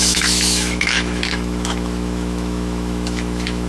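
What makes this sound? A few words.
spray can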